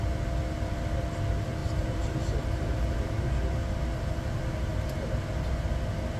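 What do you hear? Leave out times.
Steady flight-deck noise of a Bombardier Challenger 350 business jet on approach: rushing airflow and a low turbofan drone, with a few faint steady hums over it.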